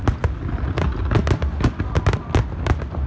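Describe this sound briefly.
Aerial fireworks display.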